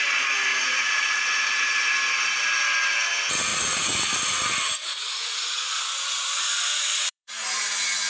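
Hand-held angle grinder with a cutting disc running and cutting a large tile, a loud steady high whine. A rougher low rumble joins for a second or so midway, the pitch shifts as the load changes, and the sound cuts off suddenly near the end.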